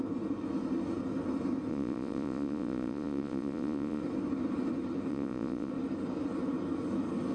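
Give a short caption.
Hand hammer striking red-hot steel on an anvil.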